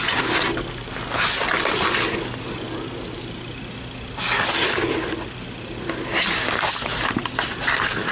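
Hands turning and rubbing a small cardboard knife box: about five short scraping rustles a second or two apart, a few with a light tap.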